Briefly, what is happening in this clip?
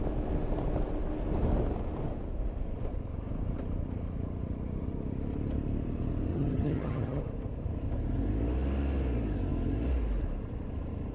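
Motorcycle engine under way over a steady low rumble of wind and road noise, the revs rising and falling.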